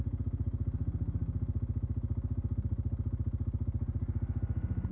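ATV engine idling steadily close by, a quick, even pulse with no change in speed.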